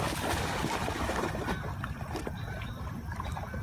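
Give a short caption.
Water splashing and sloshing in small irregular splashes as a Doberman wades into the water and swims.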